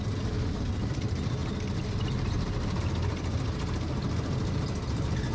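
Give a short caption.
Steep-grade monorail car's drive running steadily as the car travels along its rail, a constant low rumble with no change in pace.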